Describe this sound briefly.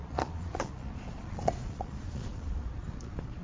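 Dog mouthing and gnawing at a hard filled chew bone on grass: scattered soft clicks and knocks of teeth on the bone, a few at a time with pauses between.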